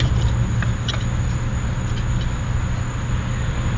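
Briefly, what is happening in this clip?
Steady low hum of workshop background with a faint high steady whine, broken by a few light clicks and taps.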